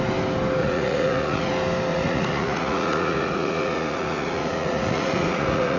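Wind rushing and buffeting over the microphone while hanging under a parasail, with a steady humming tone under it.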